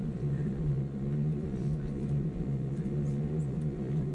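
Cabin noise of an Airbus A320 taxiing: a steady engine drone with a constant low hum.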